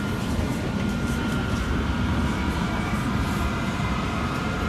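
Cabin noise inside a Queensland Rail SMU 220 electric suburban train: a steady low rumble with a faint steady high whine above it.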